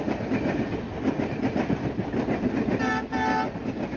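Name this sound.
train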